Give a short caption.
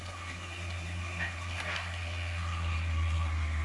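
Diesel engines of a wheeled excavator and a Massey Ferguson 385 tractor running steadily while the excavator loads soil into the tractor's trolley. A thin wavering whine rises and falls through much of it, and a few sharp clunks come in the latter half, as soil and the bucket hit the trolley.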